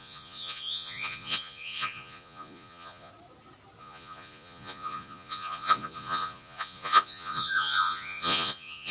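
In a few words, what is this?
insects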